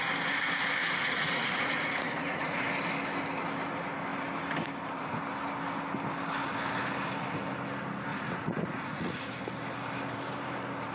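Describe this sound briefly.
John Deere combine harvesting corn.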